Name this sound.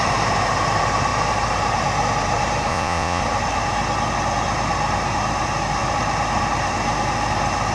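truck engine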